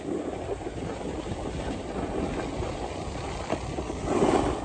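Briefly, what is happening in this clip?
Wind rushing over the microphone mixed with the scraping hiss of sliding down a packed-snow run, swelling and easing unevenly.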